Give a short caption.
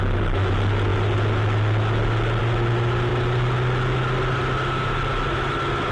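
Kid Kart's small two-stroke engine running hard under a camera mounted on the kart, very loud.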